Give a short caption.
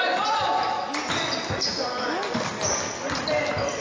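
Basketball game sounds in a gym: a basketball being dribbled on the hardwood floor, with players and spectators calling out, all echoing in the large hall.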